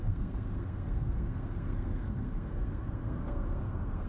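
Steady low rumble of a car cruising at motorway speed, heard inside the cabin: tyre and engine noise.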